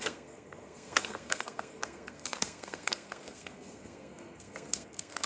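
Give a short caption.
Baby-wipes packs being handled.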